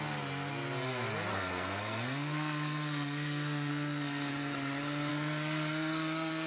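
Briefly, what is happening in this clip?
Two-stroke petrol chainsaw cutting through a fallen log. The engine's pitch repeatedly sags as the chain bites into the wood and climbs again as it is throttled back up.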